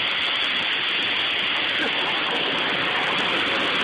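Strong wind buffeting the phone's microphone: a steady, loud rush of noise, possibly with rain in it.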